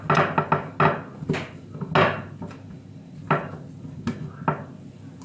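Chunks of raw pumpkin being set into a glass baking dish, knocking against the glass and each other. A quick run of knocks comes in the first two seconds, the loudest a little after two seconds in, then a few scattered knocks.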